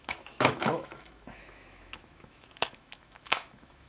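Sharp plastic clicks and knocks of a small yellow surprise-egg capsule being gripped and pried at by hand, a cluster about a second in and single clicks later. The capsule is pretty tight and will not open by hand.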